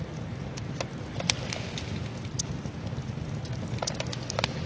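Split firewood burning in a Honma wood stove, crackling, with scattered sharp pops and snaps over a low steady rumble of flame.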